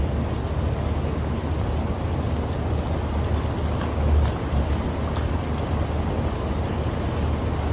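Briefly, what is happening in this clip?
Steady rain falling on a brick patio and garden plants, an even hiss.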